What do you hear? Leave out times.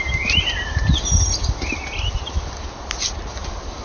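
Small birds chirping on and off, over wind rumbling on the microphone.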